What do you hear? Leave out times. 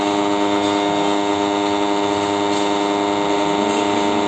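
Bajaj wall-mount fan's motor running on power from a UPS inverter, giving a steady electrical buzz with many evenly spaced overtones. The buzz comes from the UPS supply and is not a fault in the fan.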